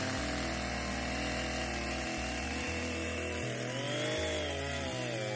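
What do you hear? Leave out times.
Gas chainsaw cutting through a log at high revs.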